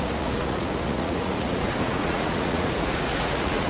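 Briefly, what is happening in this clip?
Ocean surf washing up a beach.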